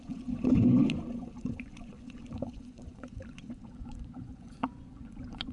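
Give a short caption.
Underwater ambience heard through a camcorder's waterproof case: a steady, muffled low rumble with scattered small clicks and crackles.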